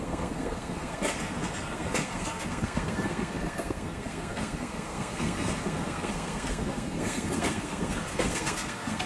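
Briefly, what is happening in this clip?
Pakistan Railways passenger train rolling along the track, heard from the coach: a steady rumble of wheels on rail with scattered clicks and knocks as the wheels pass over rail joints.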